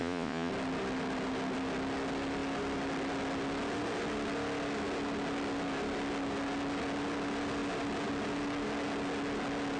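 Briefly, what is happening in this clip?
Traxxas Slash 2WD RC truck's electric motor and gear drivetrain running at a fairly steady speed, heard through its onboard camera as a loud, constant whine over a rushing noise from driving over grass.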